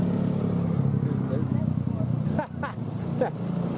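A motor vehicle's engine running close by, a steady low drone that eases off about two and a half seconds in.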